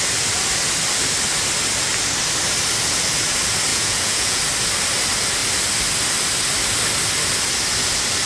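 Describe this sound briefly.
Waterfall and rushing river water.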